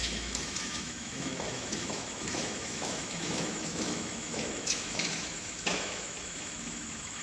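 Footsteps of boots on a gritty floor, with scattered taps and knocks at uneven spacing; two sharper knocks stand out about four and a half and five and a half seconds in.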